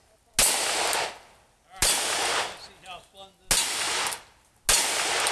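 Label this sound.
revolver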